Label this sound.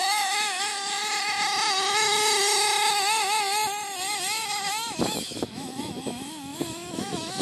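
RC car engine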